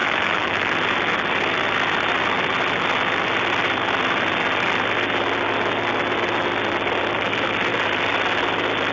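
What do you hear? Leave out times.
Zetor 3511 tractor's three-cylinder diesel engine running steadily as the tractor drives along, heard loud and close from the driver's seat.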